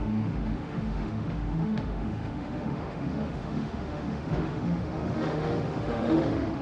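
Indistinct voices of people talking over a low, uneven background rumble.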